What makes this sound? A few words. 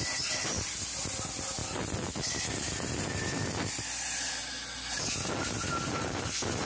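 spray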